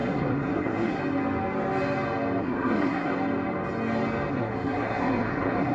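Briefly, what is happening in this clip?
Several church bells pealing together from the tower, a loud, continuous ringing of many overlapping tones with no pause.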